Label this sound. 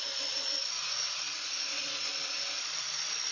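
angle grinder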